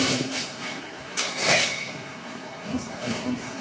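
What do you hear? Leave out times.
Spoons clinking against ceramic plates, many short sharp clinks scattered all through.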